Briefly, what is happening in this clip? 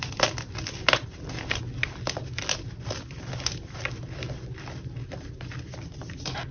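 Dyed gym chalk blocks and cornstarch powder crushed and crumbled between the fingers in a bowl: an irregular run of crunching and crackling with a few louder sharp snaps, over a steady low hum.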